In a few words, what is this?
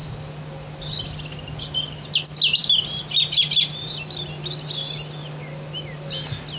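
songbird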